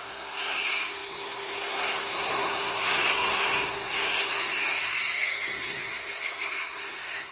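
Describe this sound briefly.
Handheld electric rotary polisher with a foam pad buffing rubbing compound into a tractor's painted sheet metal. The motor whines steadily, its pitch sagging and recovering several times as the pad is pressed against the panel.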